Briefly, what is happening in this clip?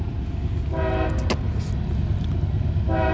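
Distant freight locomotive air horn, several notes sounding together.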